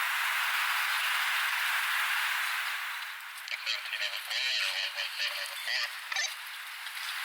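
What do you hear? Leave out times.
A steady hiss of outdoor noise.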